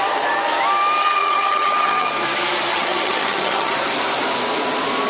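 A field of NASCAR stock cars racing past the grandstand: a loud, steady roar of many V8 engines together.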